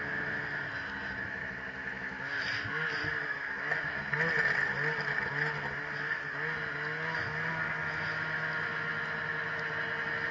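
Snowmobile engine running under way through deep powder, its pitch rising and falling several times in the middle of the stretch as the throttle is worked, then holding steady, with a constant high whine above the engine note.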